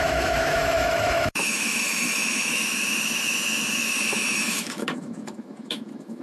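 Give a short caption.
Mini hot air gun blowing steadily, a fan whine over rushing air, as it heats the tablet's screen edge to soften the adhesive.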